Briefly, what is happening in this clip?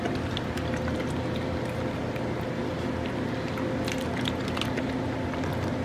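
Water being sprinkled onto the back of a stretched canvas: faint, scattered light ticks and drips over a steady low hum.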